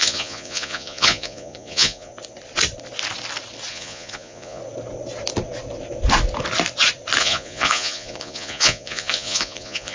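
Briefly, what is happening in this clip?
Glossy slime being squeezed, pressed and stretched by hand: sticky crackling with many sharp popping clicks, coming in irregular clusters with short quiet gaps between them.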